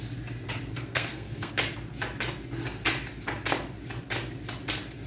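Light, irregular clicks and taps, a few a second, over a steady low hum.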